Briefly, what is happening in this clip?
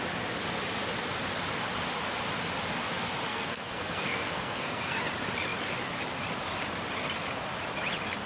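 Steady rushing of flowing river water, with a few faint clicks and ticks over it.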